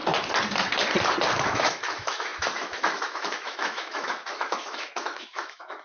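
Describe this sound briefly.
Congregation applauding.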